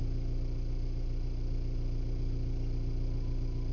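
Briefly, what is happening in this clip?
Seat Leon Mk3 FR's 1.4 TSI turbocharged four-cylinder petrol engine idling from cold, heard at the tailpipe.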